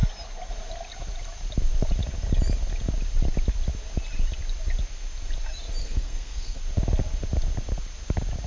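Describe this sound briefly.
Underwater sound picked up by a camera held below the surface. Irregular low thumps and knocks come from water moving around the camera and from the snorkeler's movements.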